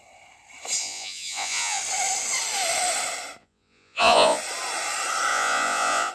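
Air blown hard through a drinking straw into a ball of slime to blow it up into a bubble: two long hissing blows of about three seconds each, with a short pause between them.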